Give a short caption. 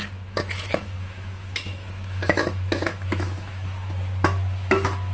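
A metal spoon clinking and scraping against a steel bowl and a stainless-steel blender jar as wheat flour is spooned in, in irregular strokes.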